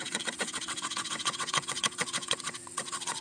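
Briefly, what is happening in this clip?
Scraping and scratching with many small rapid clicks over a steady motor hum.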